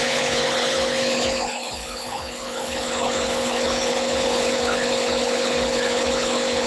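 Benz BZ-8548 high-pressure washer running and spraying: a steady motor hum under the loud hiss of the water jet, which starts abruptly just after the beginning. The hiss eases for a moment about one and a half seconds in, then holds steady.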